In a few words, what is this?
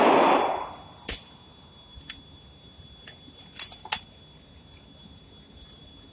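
rifle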